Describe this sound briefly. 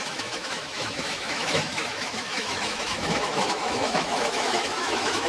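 Heavy hail and rain drumming on corrugated metal roofs: a dense, steady clatter of countless small impacts.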